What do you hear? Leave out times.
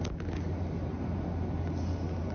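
Steady drone of a jet airliner's cabin in flight: turbofan engines and airflow noise.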